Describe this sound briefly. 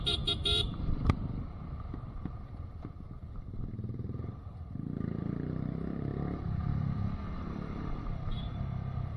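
Yamaha R15 M motorcycle's single-cylinder engine running at low road speed, heard from on board, its sound swelling and easing as the throttle changes.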